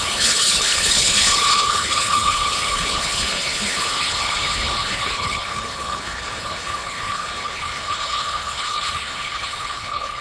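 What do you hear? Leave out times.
Narrow-gauge railway coaches rolling away along the track, their wheels giving a steady high squeal on the curve over a low rumble, fading as the train draws away.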